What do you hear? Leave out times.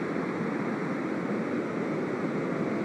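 Water pouring over a dam spillway: a steady, even rushing.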